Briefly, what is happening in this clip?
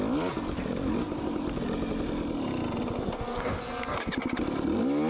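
Two-stroke KTM dirt bike engines revving up and down on a desert trail ride.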